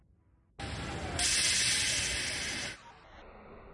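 A loud, steady hiss that starts suddenly about a second in, grows louder, and cuts off sharply at about three seconds, followed by a quieter steady rush of noise.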